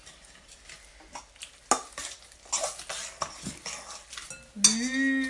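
Spoon clinking and scraping against a mixing bowl as thick paint slime is stirred. About four and a half seconds in, a voice holds a single sung or hummed note for over a second.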